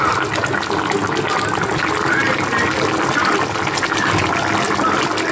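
Rohu fish curry boiling in a pan, bubbling with a steady stream of small pops, the gravy near ready.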